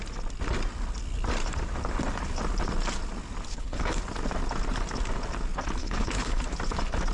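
Specialized Kenevo electric mountain bike rolling down a rough dirt trail: tyre and trail noise with frequent irregular clattering knocks as the bike rattles over bumps, over a low rumble.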